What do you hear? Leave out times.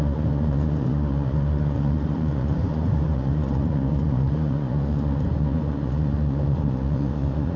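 Steady low rumble of road and engine noise heard from inside a moving vehicle's cabin.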